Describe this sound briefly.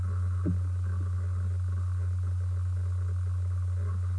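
Steady low hum.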